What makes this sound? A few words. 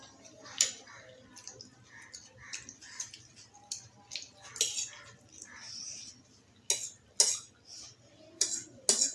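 fork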